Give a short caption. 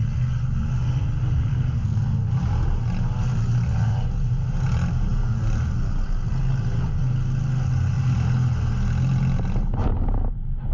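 Demolition derby van engines running loudly together, revving up and down.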